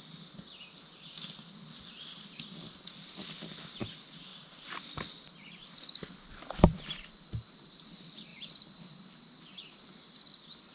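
Insects trilling in a steady, high-pitched chorus, with a few faint knocks and one sharper knock a little past halfway.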